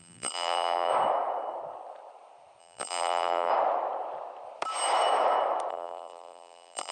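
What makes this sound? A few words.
pistol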